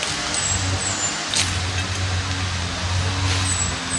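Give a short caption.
Rooster's comb (celosia) plants being pruned by hand: leafy stems rustling and snapping, with three sharp snaps.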